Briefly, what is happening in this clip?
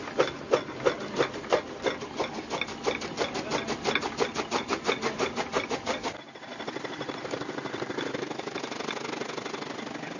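Motor-driven chaff cutter chopping leafy green fodder.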